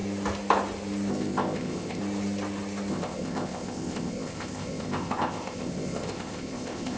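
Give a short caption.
Hoover Dynamic Next DXA 48W3 washing machine turning its drum during the wash: a steady motor hum, with the laundry tumbling and clicking against the drum.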